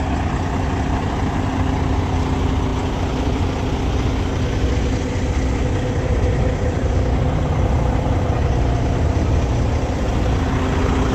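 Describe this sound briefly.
Diesel engine of a Kenworth T880 truck, a 500 hp Cummins X15, idling steadily with an even low rumble and a constant hum.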